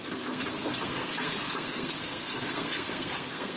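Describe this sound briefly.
Steam locomotive.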